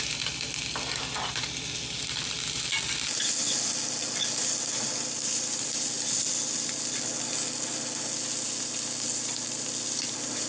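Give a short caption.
Shredded chicken sizzling in oil in a stainless-steel frying pan, with steady crackling and the clicks and scrapes of chopsticks stirring it in the pan.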